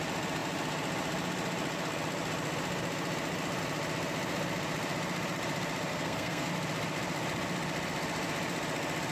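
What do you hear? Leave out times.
Tajima multi-needle commercial embroidery machine running at speed, its needle bar stitching steadily in a continuous mechanical rattle.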